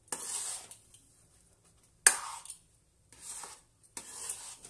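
Steel spoon scraping and stirring a thick khoa sandesh mixture around a dark-coated kadai, in about four separate strokes, with a sharp knock about two seconds in. The mixture is being cooked down until it pulls away from the sides of the pan.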